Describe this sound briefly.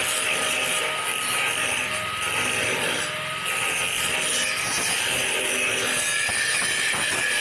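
Electric arc welding on a steel railing: a steady hiss from the welding arc.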